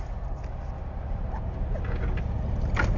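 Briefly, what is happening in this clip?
A cast net is hauled over the side of a boat and dropped onto the deck, with wet knocks and slaps as the net and a load of armored catfish land and flop.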